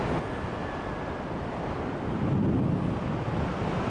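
Wind rushing over the microphone during paraglider flight: a steady, noisy rush, swelling a little about two and a half seconds in.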